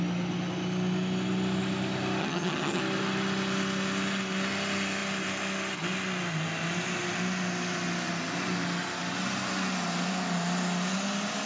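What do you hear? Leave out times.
A light pro stock pulling tractor's turbocharged diesel engine runs flat out under full load pulling the sled.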